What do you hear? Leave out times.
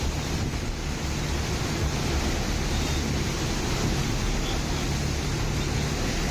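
Strong cyclone wind buffeting the phone's microphone: a loud, steady rush of noise with a low rumble underneath, unbroken throughout.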